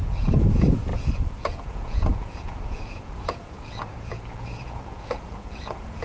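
Irregular light clicks, a dozen or so, over a low rumble. They come from an RC transmitter being worked to drive a waterproofed servo turning submerged in a glass of water.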